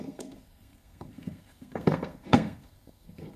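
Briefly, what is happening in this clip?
Metal knocks and clacks from handling a lead-ball casting mould and locking pliers while freeing a fresh casting of lead balls: a few light clicks.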